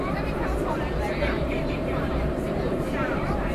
鎮安村, Linbian Township - Chu-Kuang Express
Chu-Kuang Express, fromZhen'an Station to Linbian Station